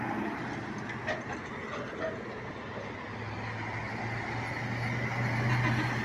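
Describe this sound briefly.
Heavy diesel grain trucks with drawbar trailers driving past close by.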